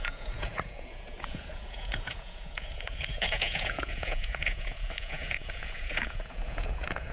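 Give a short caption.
Underwater sound picked up by a diver's camera: a steady boat-motor drone carried through the water.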